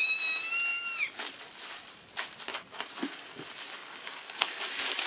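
A woman's high-pitched nervous whimper, held for about a second and dropping at the end, then crinkling and rustling of gift wrapping and tissue paper with a few sharp crackles as it is pulled open.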